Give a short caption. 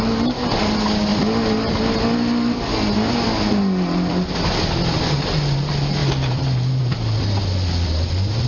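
Peugeot 205 GTI rally car's four-cylinder engine driven hard, heard from inside the cabin: its pitch repeatedly climbs and drops back with gear changes and lifting for corners.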